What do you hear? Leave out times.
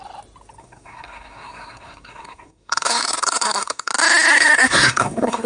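A siren wailing up and down in repeated cycles, with a blue merle puppy howling along, its head thrown back. Before that comes a short, loud, noisy sound.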